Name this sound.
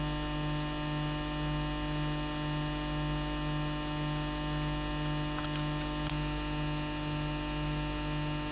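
electrical hum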